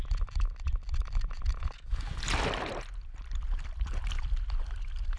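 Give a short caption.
Border collie's body-mounted camera: quick paw footfalls on the jetty.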